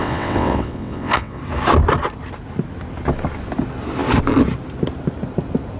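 Plastic clicks and knocks from a car's rear fold-down armrest and its trunk pass-through hatch being handled. There are three sharp knocks, the loudest about two seconds in with a dull thump, and smaller taps and rustling between them.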